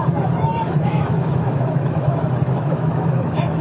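Steady low drone of a boat's motor, with faint voices in the background early on.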